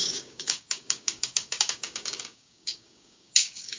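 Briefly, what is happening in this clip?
A plastic bag crinkling and 6 mm plastic airsoft BBs rattling into a plastic dish.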